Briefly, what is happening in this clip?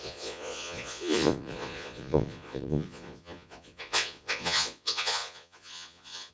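Eating at the table: a spoon clicking against steel plates a few times, with soft chewing and lip-smacking mouth sounds in between.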